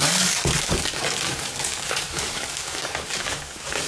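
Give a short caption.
Plastic packing bag and bubble wrap crinkling and rustling as a boxed item is unwrapped and handled, with a few dull thumps.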